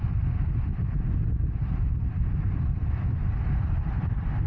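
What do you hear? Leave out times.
Wind rushing over a bicycle rider's action-camera microphone, over the hiss of tyres and traffic on a busy highway.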